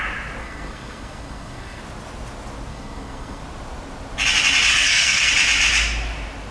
Berlin Bürknerstr., backyard window - magpies chatting
a bunch of young magpies make a fuss in the trees.
friendly late summer friday afternoon
(PCM D50)
Berlin, Germany, 18 September 2012, ~17:00